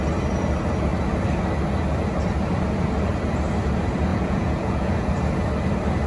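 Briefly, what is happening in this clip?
V/Line N class diesel-electric locomotive's diesel engine running steadily, mostly a low sound, with no horn sounding.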